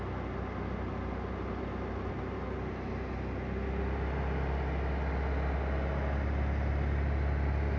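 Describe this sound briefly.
Jabiru light aircraft's piston engine and propeller droning steadily, heard from inside the cockpit.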